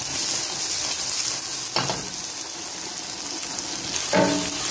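Onions, garlic, ginger and chilies sizzling in butter in a non-stick wok as they are stirred with a wooden spatula. The spatula knocks against the pan twice, about two seconds in and more loudly near the end, with a brief ring.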